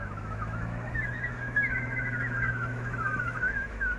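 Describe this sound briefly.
Diesel tractor engines running at low speed, a steady low hum. A high wavering tone runs over it.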